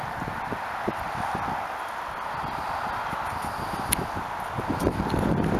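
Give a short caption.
Wind buffeting the camera microphone in low, rumbling gusts over a steady hiss.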